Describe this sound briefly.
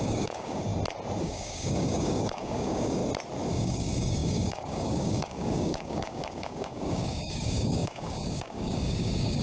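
Zip line trolley running along the cable with rushing wind, growing louder as the ride picks up speed, cut by handgun shots fired at steel targets.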